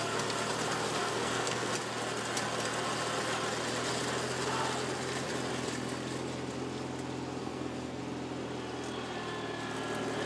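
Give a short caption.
Ride-on mower or garden tractor engine running steadily while grass is cut and blown into a collector hopper.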